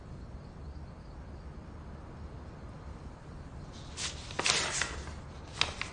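Sheets of printed paper rustling and sliding on a tabletop as they are handled, about halfway through, followed by a few light taps and clicks. Otherwise faint room tone.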